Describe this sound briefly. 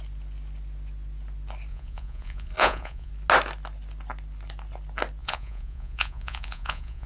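Printed plastic wrapper of a toy lollipop ball being torn and peeled off, crinkling. It starts with a few sharp plastic clicks and two loud taps.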